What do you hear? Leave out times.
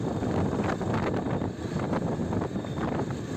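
Wind rushing over the microphone of a Yezdi Adventure motorcycle at around 40–50 km/h, with the bike's single-cylinder engine running underneath.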